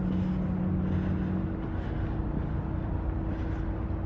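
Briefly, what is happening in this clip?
A steady mechanical hum, like a motor or engine running, holding a few low pitches.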